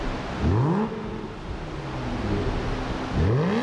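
Aston Martin DB9's V12 engine, fitted with a high-performance aftermarket exhaust, blipped twice: each rev rises sharply in pitch for about half a second and then drops back, the first about a second in and the second near the end.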